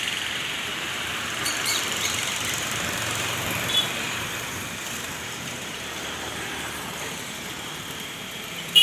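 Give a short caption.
Road traffic passing steadily, vehicles swelling and fading as they go by.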